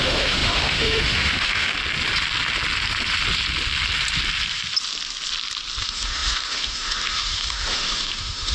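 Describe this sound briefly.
Wind rushing over the microphone, with tyre noise, as a bicycle rolls downhill on a paved road.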